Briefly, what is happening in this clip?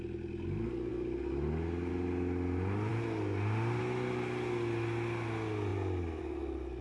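Old flat-fender jeep's engine revving up and down under load as it climbs a muddy, rutted track.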